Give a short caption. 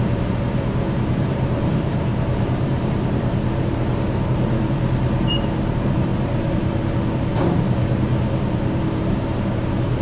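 Otis hydraulic elevator's pump motor starting up and running with a steady low hum as the car rises.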